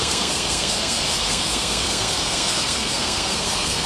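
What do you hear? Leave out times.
Steady high hiss of a summer cicada chorus.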